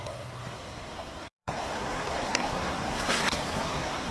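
Creek water running steadily. The sound cuts out for an instant about a second in, and afterwards light crunches and rustles of footsteps through dry leaves and brush join the water.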